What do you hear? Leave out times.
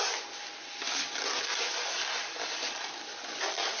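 Scattered rustling and handling noises with a few sharp clicks, over a faint steady hum.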